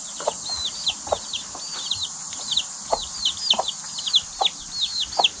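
Young chickens peeping steadily, several short high peeps a second, with a few lower clucks from the hens mixed in.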